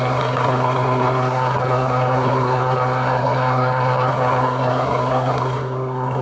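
Delta 40-570 scroll saw running with a steady hum, its blade cutting through a small block of wood fed by hand. The cutting noise eases off about five and a half seconds in while the motor hum goes on.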